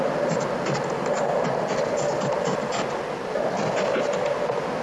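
Computer keyboard keys clicking in quick, irregular runs of typing, over a faint steady hum.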